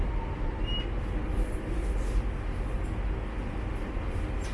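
Steady rumble and rush of a Shanghai Metro Line 10 train running, heard from inside the passenger car.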